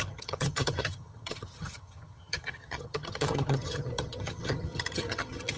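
Plastic shift-boot trim surround clicking and rattling as it is worked loose by hand and lifted around the gear lever: a run of small, irregular clicks and taps.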